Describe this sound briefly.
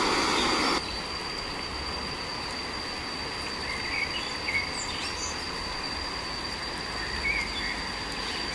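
Stream water rushing as a steady hiss with a thin, steady insect drone over it and a few short chirps.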